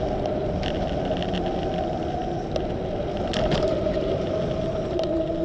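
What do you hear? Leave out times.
Bicycle rolling along a paved path: a steady hum of ride and tyre noise.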